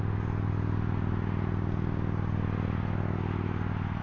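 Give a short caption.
Road noise from inside a moving car, broken by two abrupt edits.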